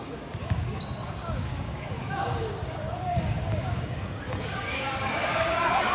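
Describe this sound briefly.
A basketball bouncing on a hardwood gym floor, with voices of players and spectators calling out, all echoing in a large gym. Brief high squeaks of sneakers on the floor come now and then.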